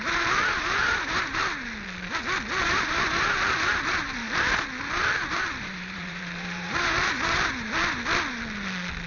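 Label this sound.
RC car engine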